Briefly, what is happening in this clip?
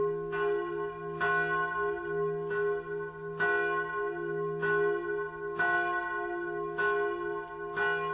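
Church bells ringing, struck over and over in quick succession, each stroke ringing on into the next over a steady low hum.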